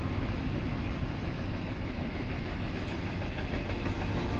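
Freight train cars, covered hoppers and tank cars, rolling steadily past on the rails, heard from inside a car through the windshield.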